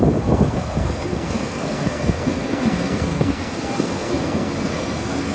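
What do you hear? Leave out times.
JR West 223 series electric train pulling into the platform and slowing to a stop.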